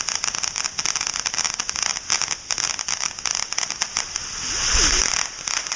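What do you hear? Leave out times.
Ground firework fountains spraying sparks.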